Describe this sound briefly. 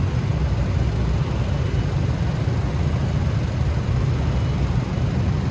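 Riding a scooter through city traffic: a steady low rumble of wind and road noise on the microphone.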